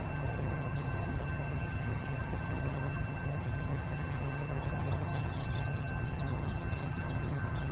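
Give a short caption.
Steady outdoor evening ambience: a constant low rumble under a continuous high insect drone.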